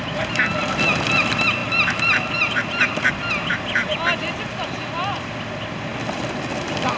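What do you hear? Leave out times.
Mallards calling.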